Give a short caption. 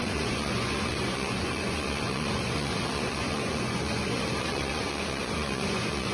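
Gem shaping machine's electric motor and diamond wheel running steadily, a constant hum with a whirring hiss over it.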